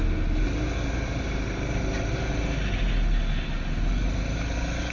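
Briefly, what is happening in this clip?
Suzuki DR650's single-cylinder four-stroke engine running under way, heard from the bike itself. Its pitch rises and falls several times as the rider opens and closes the throttle and shifts.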